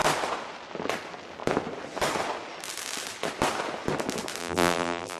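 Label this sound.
fireworks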